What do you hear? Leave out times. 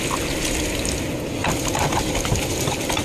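Bacon sizzling in a nonstick frying pan, with scattered sharp pops and clicks as the strips are turned with a plastic spatula.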